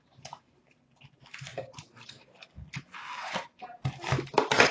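Crinkling, rustling packaging as a small box of hockey cards is opened by hand and the stack of cards is slid out of its sleeve. It comes as short, scratchy spells that grow busier and louder toward the end.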